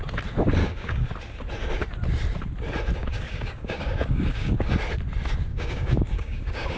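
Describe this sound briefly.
Running footsteps on a dirt trail, heard through a camera carried by someone running: a steady rhythm of footfalls over a low rumble.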